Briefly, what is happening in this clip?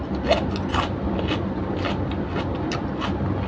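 Close-up mukbang eating sounds: wet chewing and lip smacks of chicken adobo and rice eaten by hand, with many short sharp clicks scattered throughout, over a steady low hum.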